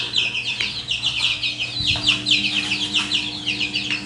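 Young chicks in a brooder peeping continuously: many short, high, downward-sliding peeps overlapping in quick succession. A faint steady hum runs underneath.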